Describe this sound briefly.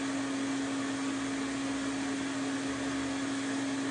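Steady electric motor hum: one constant mid-pitched tone over a haze of noise, unchanging throughout.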